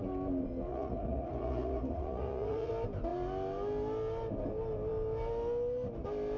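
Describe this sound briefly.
Aston Martin Vantage rally car's engine driven hard, heard from inside the cabin: the pitch climbs as it revs up.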